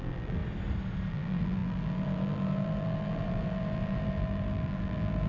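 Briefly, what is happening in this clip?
Aprilia Tuono V4 Factory's V4 engine heard from the rider's seat, its revs climbing and dropping again and again through accelerations and gear changes.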